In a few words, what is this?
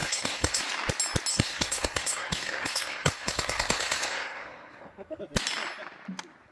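rifle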